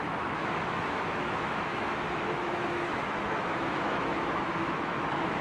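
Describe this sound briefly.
Jet airliner engines at takeoff thrust: a steady, loud rumble. It first comes from a Boeing 777 climbing out.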